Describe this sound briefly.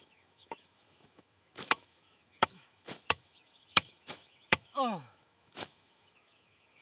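Hoes chopping into grassy ground as a hillside field is cleared of grass and scrub.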